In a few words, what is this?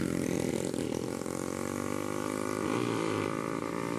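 vehicle engine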